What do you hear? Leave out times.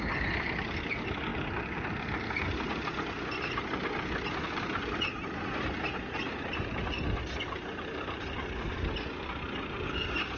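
Heavy diesel earthmoving machinery running steadily under load, with knocking and rattling over the engine.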